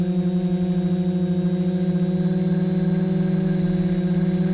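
Quadcopter's four brushless motors spinning 10-inch propellers, heard through the onboard camera: a loud, steady buzz with a faint high whine, holding an even pitch in flight.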